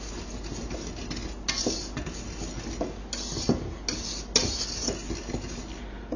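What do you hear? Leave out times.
A utensil stirring dry flour mix in a stainless steel mixing bowl: soft scraping with irregular light ticks and clinks of metal against the bowl.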